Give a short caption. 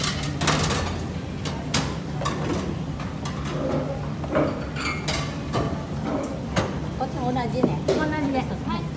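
Restaurant ambience: dishes and utensils clinking and knocking at irregular moments, with background voices and a steady low hum.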